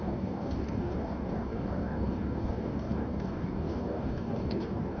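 Steady low rumble inside a car's cabin, with a few faint clicks as two people chew gummy candy.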